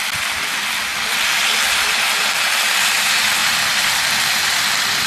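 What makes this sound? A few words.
frying pan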